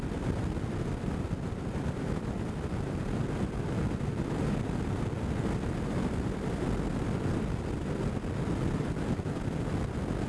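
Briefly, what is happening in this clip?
Motorcycle engine running steadily at cruising speed, buried in a constant rush of wind on the bike-mounted camera's microphone.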